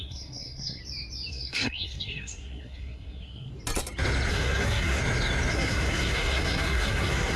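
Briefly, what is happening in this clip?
Birds chirping in short repeated calls.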